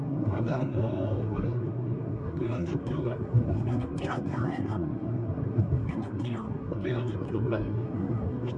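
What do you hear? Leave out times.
Steady road and engine rumble inside a moving minivan's cabin. Short snatches of a voice come and go over it.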